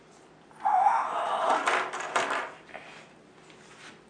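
A boy's pained, breathy vocal outburst lasting about two seconds, starting a second in, as a wooden clothespin clamps onto his ear.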